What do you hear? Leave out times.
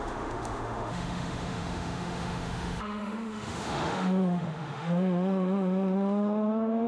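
Porsche 911 GT3 RS flat-six engine running at steady revs, the note changing abruptly several times.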